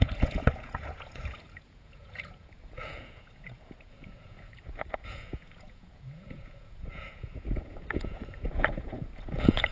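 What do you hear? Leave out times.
Muffled water sloshing with irregular knocks and clicks, heard through an underwater camera, as a speared fish on a metal spear shaft is handled and threaded onto a stringer.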